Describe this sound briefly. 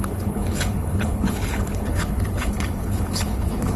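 A spoon mixing a chunky potato fritter batter of diced potato, onion, egg and flour in a bowl, with irregular light clicks and crunches.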